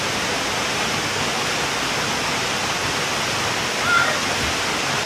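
Small waterfall pouring down a rock face into a pool, a steady rush of falling water. A brief high-pitched sound rises over it about three and a half seconds in, and near the end the sound of the water drops suddenly.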